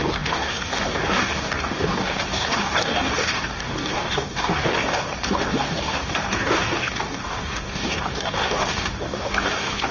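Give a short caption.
Sea water lapping and splashing against a kayak's hull: a steady wash of water with many small, irregular splashes.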